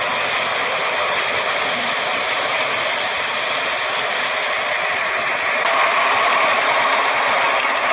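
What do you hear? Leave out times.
Tractor-driven straw chopper shredding standing paddy straw, a dense steady hiss.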